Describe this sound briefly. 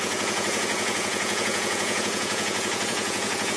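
Yamaha R25's 250 cc parallel-twin engine through its stock exhaust.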